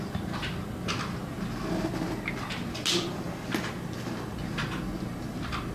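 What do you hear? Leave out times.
Brush pen strokes on paper.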